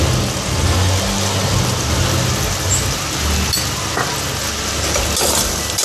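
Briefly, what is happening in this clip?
Goat trotters and masala frying with a sizzle in a steel pressure cooker as they are stirred with a spoon.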